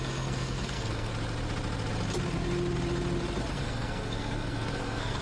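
Kubota compact tractor's diesel engine idling steadily. About halfway through there is a click, then a higher steady whine for about a second.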